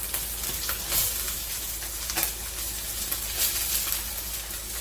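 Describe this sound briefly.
Striped bass fillets frying skin-side down in oil in a nonstick frying pan: a steady sizzling hiss with scattered sharp pops.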